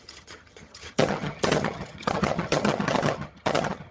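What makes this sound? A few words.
rifle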